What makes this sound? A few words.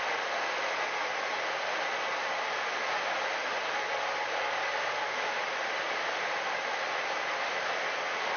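car engine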